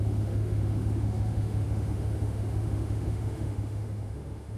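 Creek water rushing steadily over a low spillway and rocks, with a Toyota Tacoma pickup's engine idling underneath as a steady low hum.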